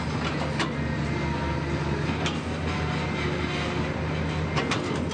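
Hitachi EX300LC hydraulic excavator's diesel engine running steadily, a low even hum, with a few sharp metallic clicks over it.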